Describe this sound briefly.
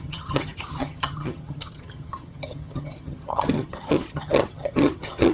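Cookies being bitten and chewed close to the microphone.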